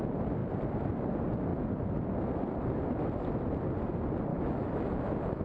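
Steady wind buffeting the microphone of a camera on a moving bicycle, a dense low rumble that doesn't let up.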